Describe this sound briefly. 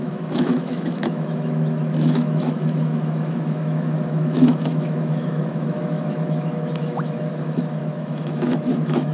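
Bait knife cutting skipjack herring into chunks on a board, giving scattered knocks and taps as the blade goes through the fish and hits the board. A steady low hum runs under it.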